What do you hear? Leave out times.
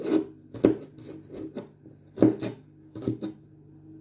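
Chef's knife chopping green bell pepper on a plastic cutting board: irregular knocks of the blade striking the board, some in quick runs, with short pauses between them. A steady low hum runs underneath.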